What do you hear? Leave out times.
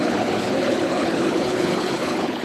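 Flatbed piezo inkjet exposing machine printing.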